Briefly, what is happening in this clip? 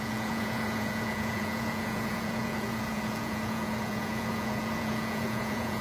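Steady engine drone, growing gradually louder.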